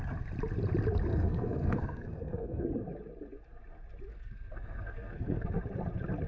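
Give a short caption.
Water sloshing and gurgling against a shark-diving cage, heard through a camera at and just below the surface, swelling and ebbing in surges.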